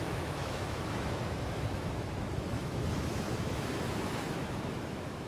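Sea waves washing in a steady hiss of surf, swelling a little about halfway through.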